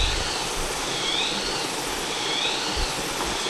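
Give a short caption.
Forest ambience with abrupt cuts between takes.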